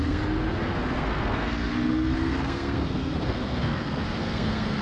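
Motorcycle engine pulling away on the road, its pitch climbing for about three seconds and then falling to a lower steady note, under loud wind rush on a helmet-mounted microphone.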